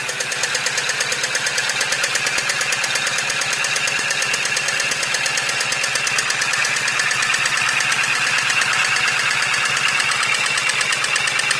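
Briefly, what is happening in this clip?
Model vertical twin-cylinder steam engine running on compressed air, its rapid, even exhaust beats loud and steady as it drives a 5-inch boat propeller.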